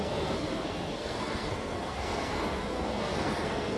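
Double-deck electric express train passing close by at speed: a steady, loud rush of wheel-on-rail noise and moving air.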